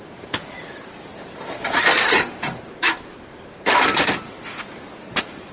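Scattered light knocks and clicks, with two short rustling scrapes, one about one and a half seconds in and a louder one about three and a half seconds in: someone stepping about and handling things against the wooden plank walls of a small shed.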